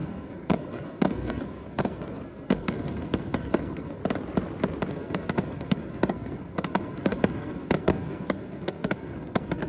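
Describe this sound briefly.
Fireworks display going off without a break: a dense, rapid run of sharp cracks and bangs.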